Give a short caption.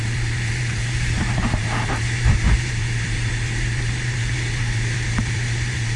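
Outboard motor of a small motorboat running steadily at speed, a constant low drone under the rush of wind and water.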